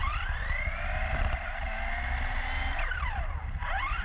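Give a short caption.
Electric RC car's motor whining, its pitch sweeping up again and again as it accelerates, over a heavy wind rumble on the car-mounted camera.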